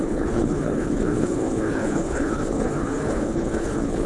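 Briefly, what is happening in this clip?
Small Yamaha scooter engine running steadily at cruising speed, heard from the rider's helmet with wind rush over the microphone.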